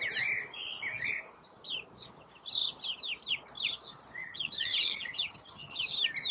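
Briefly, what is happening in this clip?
Young chicks peeping: a steady stream of short, high, falling cheeps overlapping one another.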